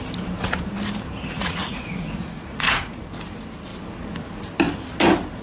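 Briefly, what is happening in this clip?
Scissors snipping through a thin foam sheet in short, irregular cuts, a few of them sharp and louder.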